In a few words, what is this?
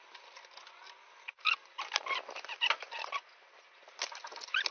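bolts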